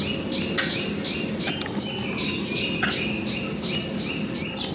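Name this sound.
bird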